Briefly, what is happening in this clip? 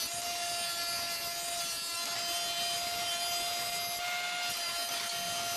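Industrial wood planer running and planing pine boards fed through its rollers: a steady whine over a dense, continuous rush of cutting noise.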